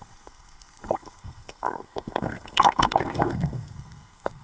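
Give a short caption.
Water gurgling and churning around a camera at or just under the sea surface.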